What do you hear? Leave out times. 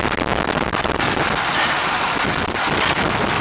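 Steady rushing noise of wind on the microphone while travelling, mixed with vehicle running noise.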